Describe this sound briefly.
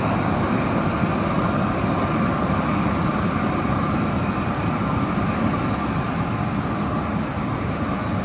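Tractor engine running with the propane burners of a tractor-mounted flame weeder lit.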